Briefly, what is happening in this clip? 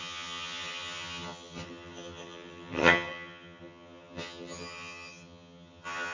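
Pneumatic tyre changer mounting a tyre on a wheel: air hissing in two long spells.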